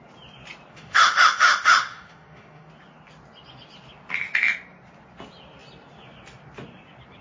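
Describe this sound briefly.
Crow cawing.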